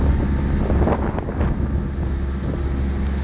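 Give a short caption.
Motorboat under way, its Mercury 90 outboard running steadily at cruising speed, with wind buffeting the microphone over a rush of water along the hull.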